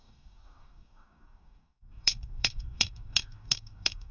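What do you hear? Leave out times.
A hammer driving a metal tent stake into the ground.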